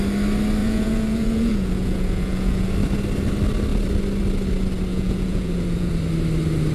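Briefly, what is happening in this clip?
A 1980 Yamaha XS1100 Special's air-cooled inline-four engine running on the road, heard from the riding seat with wind noise. It holds a steady cruise.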